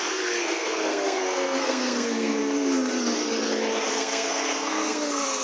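Several race car engines at high revs pass one after another, their overlapping notes falling in pitch as each car goes by and draws away.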